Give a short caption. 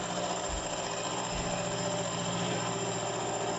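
Benchtop milling machine running, its spindle-mounted milling cutter taking a facing cut across the top of a cylinder block casting.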